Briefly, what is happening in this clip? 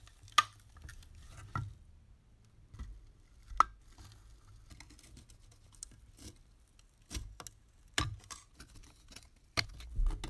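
Small metal tools clicking, tapping and scraping on the rusty metal chassis of a pre-war Märklin model locomotive as it is worked apart.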